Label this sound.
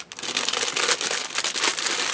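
plastic bag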